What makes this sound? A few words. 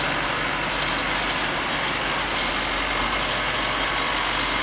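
tractor engine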